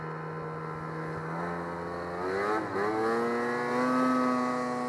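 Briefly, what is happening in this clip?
Snowmobile engine being ridden under throttle.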